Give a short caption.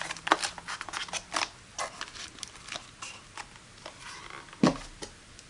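Plastic shrink wrap on a cardboard box being torn open and crumpled.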